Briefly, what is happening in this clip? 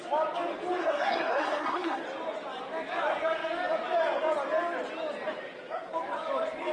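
Spectators in a hall shouting and cheering, many voices overlapping.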